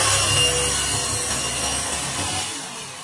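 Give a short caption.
Handheld power cutting tool: a few short bursts.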